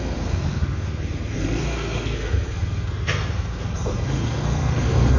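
Steady low rumble of nearby city street traffic, with one sharp click about three seconds in.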